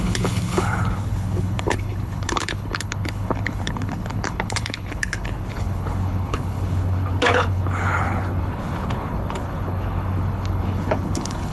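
Aluminum cans clinking and rattling as they are handled, in sharp light clicks with a quick flurry in the middle and one louder clank about seven seconds in, over a steady low hum.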